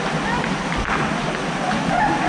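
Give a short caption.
Outdoor ambience at a hot-spring pool.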